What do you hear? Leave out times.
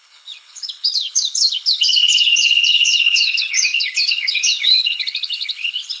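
Birds chirping: fast runs of short chirps and trills with a few whistled calls.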